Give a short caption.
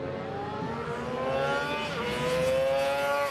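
Racing motorcycle engine accelerating hard through the gears.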